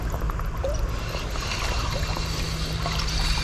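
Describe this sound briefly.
Creek water sloshing and trickling around a wader's legs, a steady low rumble, with a few faint clicks from handling a spinning reel.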